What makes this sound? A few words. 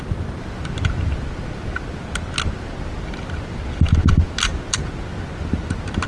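airsoft pistol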